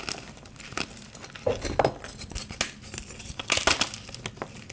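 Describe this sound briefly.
Dyed gym chalk being crushed and squeezed by hand: dry, crumbly crunching and crackling in irregular bursts as chunks break apart, with soft rustle of powder between.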